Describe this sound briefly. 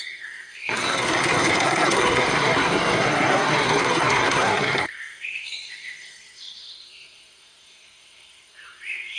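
A small motor running steadily in three long stretches, each starting abruptly, the last winding up again right after a brief stop. In the quieter gap between, birds chirp and there are a couple of sharp clicks.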